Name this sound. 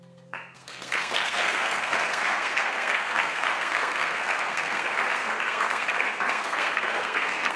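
applause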